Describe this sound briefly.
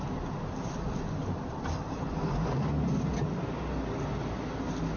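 Steady engine and road noise of a vehicle cruising in traffic, a low engine hum under tyre rumble.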